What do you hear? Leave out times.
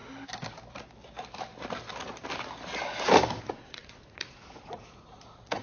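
A child opening a cardboard box and handling its plastic-wrapped contents: scattered clicks, knocks and packaging rustle.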